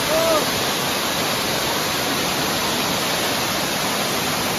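Elephant Falls, a waterfall cascading over a rock face into a pool, giving a steady, even rush of falling water. A brief rising-and-falling tone sounds once, about half a second in.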